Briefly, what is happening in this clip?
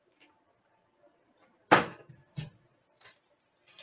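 A cardboard box of trading-card packs being opened and its packs tipped out onto a glass counter: irregular scrapes, taps and clicks.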